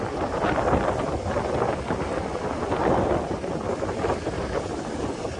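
Wind buffeting the microphone, a gusty rushing noise, over the wash of surf on the beach.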